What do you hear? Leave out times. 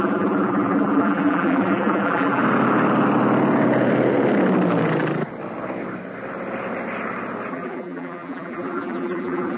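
Biplane's propeller engine running steadily.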